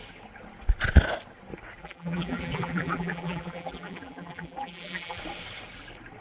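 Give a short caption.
Scuba diver breathing through a regulator underwater: a short hissing inhale.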